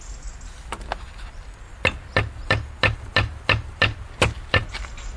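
A freshly laid concrete block being tapped down into its mortar bed to bring it level: two light taps about half a second in, then a quick run of about nine sharp taps, roughly three a second.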